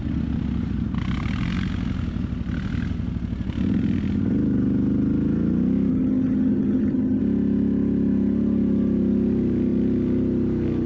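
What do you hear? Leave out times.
ATV engine running under load.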